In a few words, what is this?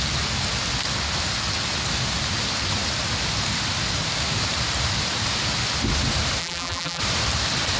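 ambient noise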